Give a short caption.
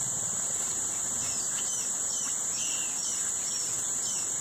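Steady, shrill insect chorus, an unbroken high-pitched trilling drone.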